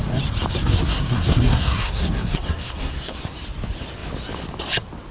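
Carbon fishing pole sliding through the hands and over a pole roller as it is fed out: a rhythmic rubbing and scraping of about four or five strokes a second, with one sharp click near the end. Wind rumbles on the microphone underneath.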